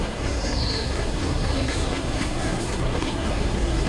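Mountain bike on the move: a steady low rumble of riding noise with scattered clicks, and three short high squeals that fall in pitch.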